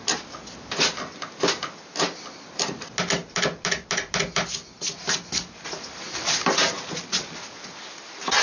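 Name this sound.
sander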